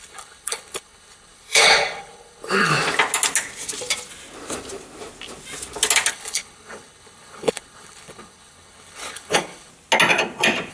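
Hand tools on the steel track-bar mount under a Jeep: one sharp metallic clank about one and a half seconds in, then scattered clicks and clinks of a wrench working the castellated nut, with a quick run of clicks near the end.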